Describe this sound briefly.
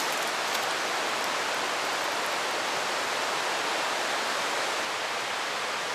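Steady, even rushing noise of outdoor ambience with no distinct events apart from a faint tick or two.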